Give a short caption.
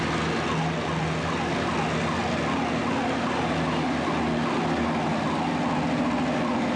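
Oliver antique tractor's engine running loud and hard under full load while it drags a weight-transfer sled.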